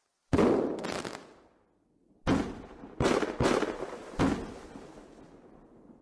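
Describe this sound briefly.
Aerial firework shells bursting.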